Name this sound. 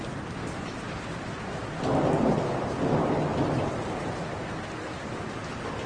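rain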